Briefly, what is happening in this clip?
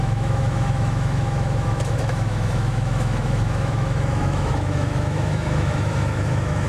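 ATV engine running steadily while the four-wheeler drives along, heard from aboard.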